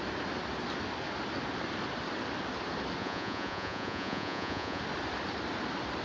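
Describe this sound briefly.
River rapids rushing over rocks: a steady, even roar of white water.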